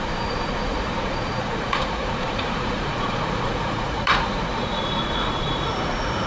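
Steady microphone hiss broken by two sharp clicks at a computer: one about two seconds in and a louder one a little after four seconds.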